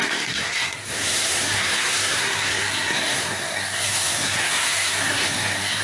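Packing machinery running steadily, a constant hum with hiss. A single sharp knock comes about half a second in.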